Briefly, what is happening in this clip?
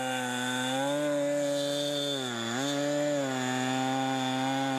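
Husqvarna 455 Rancher two-stroke chainsaw with a 20-inch bar cutting through a log at full throttle, its pitch dipping briefly several times as the chain bogs under load.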